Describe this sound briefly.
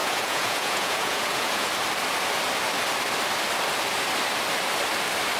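Steady rushing of river water spilling over a small cascade into a rocky pool.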